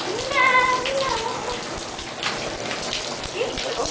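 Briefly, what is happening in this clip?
Water running steadily from a bathtub tap into the tub, an even rush throughout.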